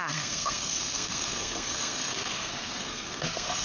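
Salmon and mixed mushrooms frying in butter in a pan over low heat: a steady soft sizzle, with a wooden spatula stirring and scraping against the pan.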